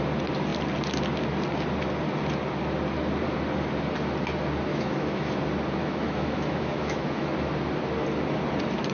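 Steady low background hum in a small room, with a few faint, brief clicks.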